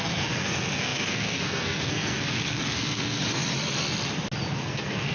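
Steady street traffic noise from a busy road, with the sound dropping out briefly about four seconds in.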